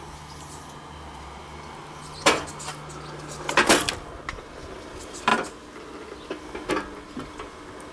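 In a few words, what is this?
firewood machine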